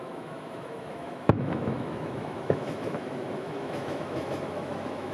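Fireworks going off: a sharp bang about a second in, a smaller one about two and a half seconds in, then scattered crackling over a steady background noise.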